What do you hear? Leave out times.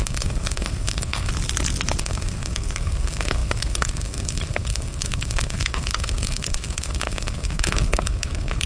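Wood campfire crackling, with frequent sharp pops over a low rush of flames.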